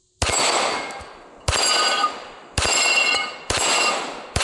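Five 9mm shots from a Staccato P pistol, roughly one a second, each followed by the ringing clang of a steel plate on a Texas Star target being hit.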